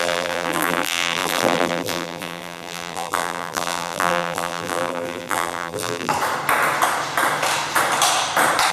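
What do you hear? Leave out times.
Table tennis balls clicking off tables, paddles and the floor, from more than one table in the hall, with people talking in the background.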